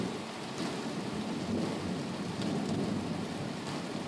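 Heavy rain falling steadily in a thunderstorm, drops hitting an open window's glass, with a low rumble of thunder swelling underneath about two seconds in.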